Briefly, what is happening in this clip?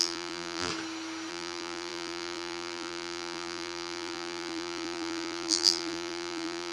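Canister vacuum cleaner running steadily with a constant hum.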